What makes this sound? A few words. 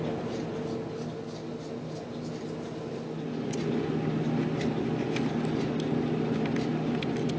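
paintbrush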